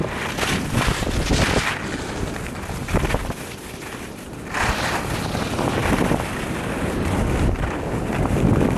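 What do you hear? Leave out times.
Wind rushing over the microphone during a fast ski descent.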